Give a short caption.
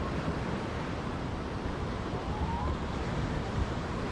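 Steady wash of waves on the beach with wind on the microphone, an even, unbroken rush of noise.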